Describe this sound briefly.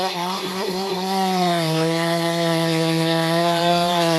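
Two-stroke chainsaw cutting into a large standing tree trunk to fell it, the engine's pitch rising and sagging as it works under load.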